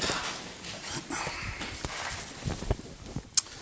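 People settling into their seats in a meeting room: chairs shifting and a few footsteps, heard as scattered knocks and thumps with some rustling.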